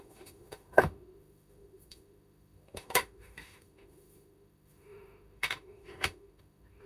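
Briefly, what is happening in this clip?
Sharp metallic clicks and taps from handling a picked Abloy Exec disc-detainer lock cylinder and a wire pick. There are about five separate clicks.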